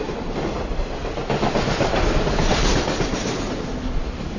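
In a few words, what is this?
train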